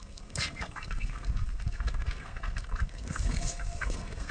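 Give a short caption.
Close-miked eating sounds: wet chewing and lip-smacking of mouthfuls of curry and rice eaten by hand, heard as quick, irregular clicks over a low rumble.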